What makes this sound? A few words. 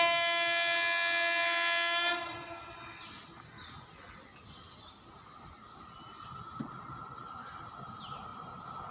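train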